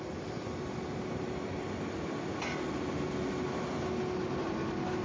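Frecciarossa 1000 (ETR 1000) high-speed electric train rolling slowly along the platform: a steady hum over a rushing noise that grows louder as it nears, with a single sharp click about two and a half seconds in.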